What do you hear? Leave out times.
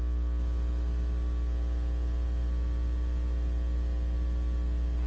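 Steady electrical mains hum on the audio line.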